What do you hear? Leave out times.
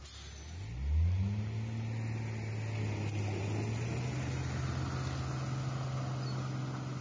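Diesel engine of a Tata semi-trailer truck idling.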